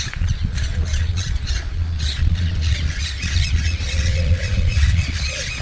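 Birds calling and chirping over and over in the surrounding trees, over a low, uneven rumble of wind on the microphone.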